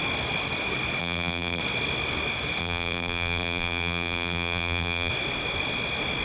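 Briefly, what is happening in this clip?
Night chorus of frogs and insects: two steady high-pitched trills held throughout.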